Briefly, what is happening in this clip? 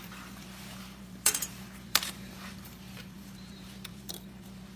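Scattered light clicks and knocks of tableware being handled on a wooden table.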